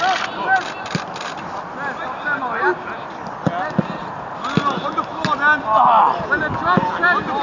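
Footballs being kicked with sharp thuds several times, the loudest about five seconds in, among players' voices calling out across a grass training pitch.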